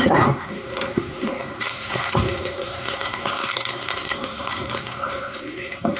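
A wooden spatula stirring and scraping fried rice in a nonstick frying pan and scooping it onto a plate, heard as light scrapes and many small clicks. A brief loud sound comes right at the start.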